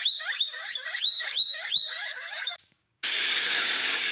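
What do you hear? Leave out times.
Coypu (nutria) eating bread.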